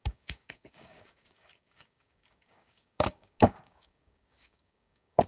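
Freshly cut ponderosa pine rounds knocking against each other as they are handled and set down. A quick run of three sharp wooden knocks, then two more about three seconds in, and another near the end, with light scraping of wood on wood between them.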